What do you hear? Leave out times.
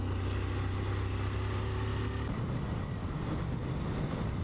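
Motorcycle engine running under way.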